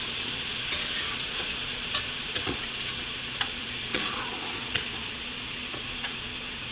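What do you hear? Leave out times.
Steady sizzling hiss of food cooking, with a few light clinks of a metal spoon against a saucepan as a cream sauce is stirred.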